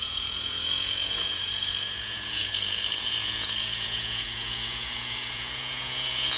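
Small brushless DC motor spinning at high speed on a homemade driver, a steady high whine over a rushing noise, like a small power tool. Its speed is not being held in check by the driver.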